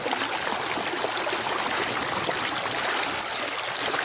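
Steady rush and splash of water churned at the stern of an inflatable dinghy, driven by an electric trolling motor on its fifth speed setting.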